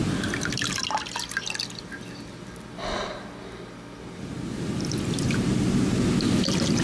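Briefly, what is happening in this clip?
Water dripping.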